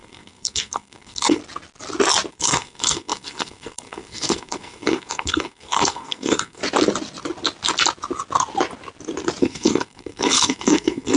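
Popcorn being chewed and crunched by two people, close to the microphone: soft, irregular crunches with short pauses between mouthfuls.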